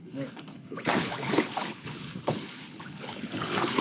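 Kayak paddles dipping and splashing in lagoon water, a few strokes roughly a second apart.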